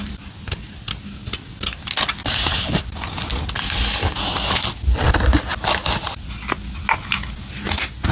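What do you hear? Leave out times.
Close-up journaling and sticker-crafting sounds: metal tweezers tapping and clicking, and paper stickers and a small plastic sequin box being handled, in many short irregular clicks, crinkles and rustles with a few longer tearing swishes as stickers are peeled.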